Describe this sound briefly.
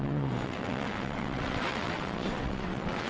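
Semi-truck's diesel engine running as the tractor-trailer pulls slowly through a turn.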